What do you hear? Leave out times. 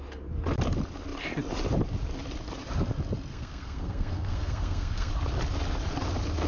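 Wind rumbling on an action camera's microphone as a mountain bike rides over bumpy grass, with the bike rattling and knocking over the ground.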